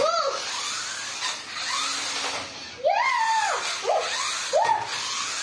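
Electric motors of toy remote-control monster trucks whining in short bursts as the throttle is pulsed, each rising and then falling in pitch, over a steady hiss. The loudest burst comes about two and a half seconds in.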